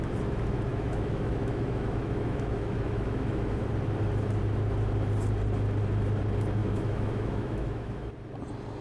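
Steady machine drone with a low hum, easing off about seven and a half seconds in.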